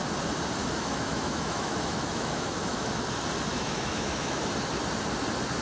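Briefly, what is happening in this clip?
Steady rushing of water over Brooks Falls, a low waterfall with churning whitewater below.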